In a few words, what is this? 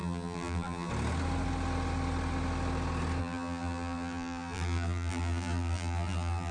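tractor engine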